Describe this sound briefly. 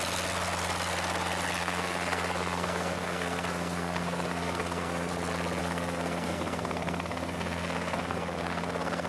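Robinson R22 two-seat piston helicopter running at close range, its engine and rotor making a steady, loud drone as it lifts off into a low hover.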